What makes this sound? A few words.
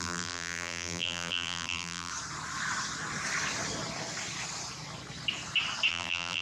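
bird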